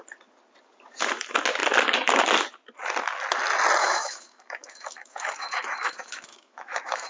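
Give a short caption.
Whole coffee beans poured in about five goes from a foil coffee bag into a metal-lined dosing cup on a scale, the beans clattering into the cup and the bag crinkling, while an 18 g dose is weighed out.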